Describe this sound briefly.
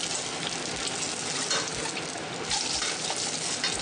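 Hot oil sizzling and crackling steadily in a kadhai as whole boiled eggs and potatoes are lightly shallow-fried, with occasional light clicks of a metal utensil against the pan as the pieces are lifted out.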